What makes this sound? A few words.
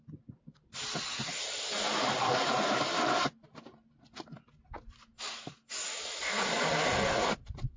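spray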